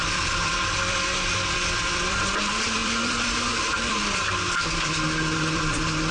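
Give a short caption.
Racing car engine heard from inside the cockpit, running hard under load.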